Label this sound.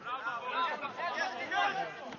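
voices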